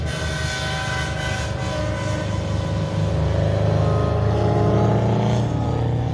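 Semi-truck diesel engines running past one after another at road speed, loudest about four to five seconds in. A held air-horn note sounds at the start and fades out over the first two seconds.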